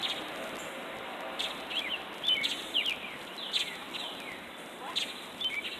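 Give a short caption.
Outdoor ambience: a steady background hiss with small birds chirping now and then, short quick chirps scattered through.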